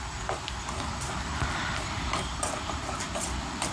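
Spatula stirring food in a kadai: faint, irregular clicks and taps as it knocks and scrapes against the pan.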